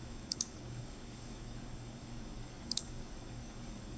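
Computer mouse clicking, faint: a quick pair of clicks about half a second in and a single click near three seconds, over a faint steady low hum.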